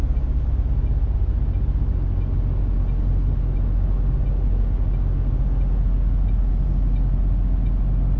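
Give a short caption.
A MAN TGX 470 truck's 12.4-litre straight-six diesel runs at low speed, heard from inside the cab as a steady low rumble.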